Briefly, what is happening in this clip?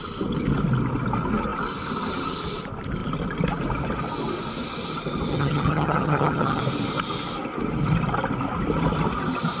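A scuba diver breathing through a regulator, heard underwater: a low rumble of breath through the demand valve.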